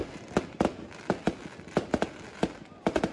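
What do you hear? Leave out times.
Fireworks going off in quick succession.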